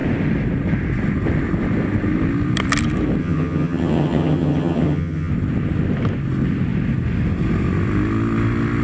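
Enduro dirt bike engine running under load, its pitch rising and falling as the throttle is worked, with wind buffeting the microphone. A brief sharp tick about two and a half seconds in.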